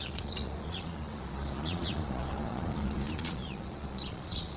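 Small birds chirping: short, high, downward-sliding chirps repeated many times over a faint steady low hum.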